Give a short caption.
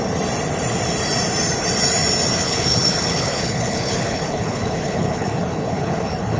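Amtrak passenger train passing, led by an electric locomotive: a steady rumble of wheels on the rails.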